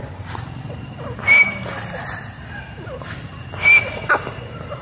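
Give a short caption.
Grey francolin (Irani teetar) calling.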